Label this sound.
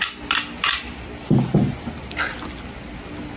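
spoon and bowl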